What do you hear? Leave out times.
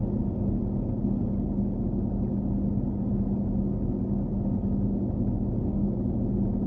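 Steady engine and tyre noise inside a truck's cab cruising on a snow-covered highway on Treadwright Warden retread tyres: a constant low drone.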